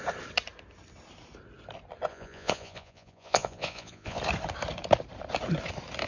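Packaging crinkling and rustling, with a few sharp clicks as toy lightsaber kit parts are handled and unwrapped. The rustling grows busier in the second half.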